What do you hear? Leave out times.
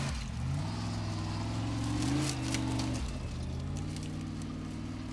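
A Formula Offroad unlimited-class hill-climb buggy's engine at hard throttle on a steep sand slope.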